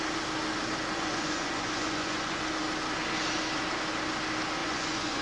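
A steady rushing noise with a constant low hum, like a running fan or machine.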